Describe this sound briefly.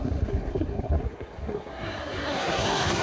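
A vehicle running, with low rumble and buffeting.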